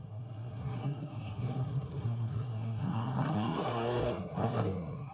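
Monster truck engine revving hard, rising in pitch about two and a half seconds in as the truck pulls up into a wheelie.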